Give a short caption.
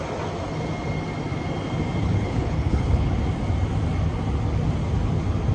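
C151B MRT train pulling away from an elevated station, its running sound fading into a steady low hum.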